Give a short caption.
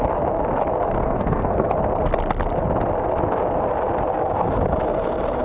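Road rumble and rattle of a bicycle rolling over asphalt, picked up by a camera mounted on the bike, with wind on the microphone and a steady hum underneath.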